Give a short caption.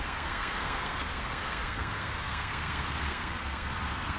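Steady traffic noise from cars driving along a multi-lane highway below, with a low rumble underneath.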